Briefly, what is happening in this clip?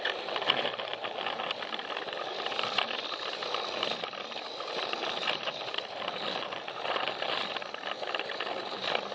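Plarail battery-powered toy train running on plastic track: its small motor and gearbox whir steadily under a constant fine rattle and clatter of wheels and train body on the track.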